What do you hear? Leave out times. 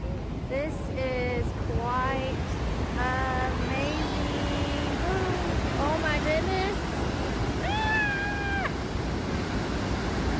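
Steady roar of the Lower Falls of the Yellowstone River, a big waterfall heard close up.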